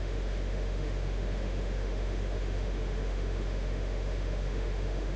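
Steady background room noise: a constant low hum with an even hiss over it, unchanging and with no distinct event.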